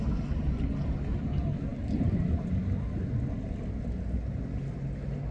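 Boat engine running at idle nearby: a steady low rumble.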